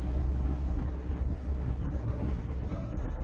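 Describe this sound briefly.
Motorcycle engine running at road speed, heard from on board, with wind rushing over the microphone.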